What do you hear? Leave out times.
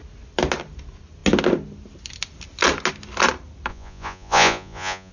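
Art supplies handled on a wooden desk: a series of sharp knocks and clacks as items are put down.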